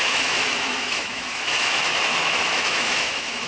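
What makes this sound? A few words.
dry leaves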